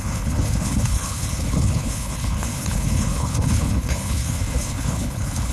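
Bamboo burning in a small metal fire bucket: a low, unsteady rush of flame with light crackling and a few sharp cracks from the burning bamboo.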